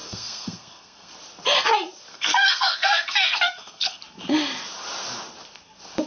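Baby girl laughing and giggling in short bursts, loudest in a run of high, rapid giggles about one and a half to three and a half seconds in.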